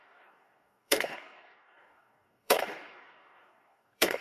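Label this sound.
pistol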